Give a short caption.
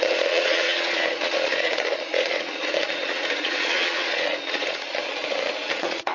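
Electric hand mixer running steadily at a constant pitch, its beaters working an egg into thick choux pastry dough in a plastic bowl.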